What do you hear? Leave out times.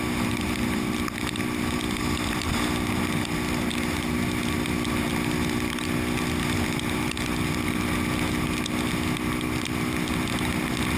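Supermoto motorcycle cruising steadily at highway speed in the rain: an even engine note under wind rush and wet-road noise.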